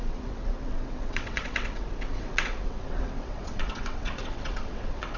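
Computer keyboard keys being typed: a quick run of keystrokes, a short pause, then a second longer run.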